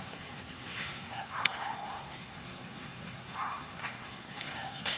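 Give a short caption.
Garden ambience.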